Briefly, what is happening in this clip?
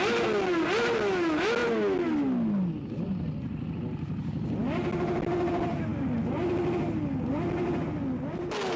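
Several superbike engines revved in turn: quick throttle blips that climb and fall in pitch, one after another, with a few longer, louder bursts at high revs.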